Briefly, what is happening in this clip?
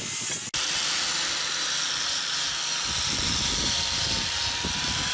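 Power tool running in several cut-together stretches, with a steady high whine.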